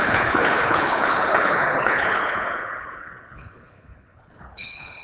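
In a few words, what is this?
applause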